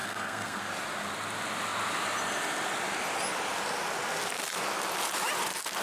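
Footsteps on a gravel path, a few sharp steps in the second half growing more frequent toward the end, over a steady outdoor background hiss.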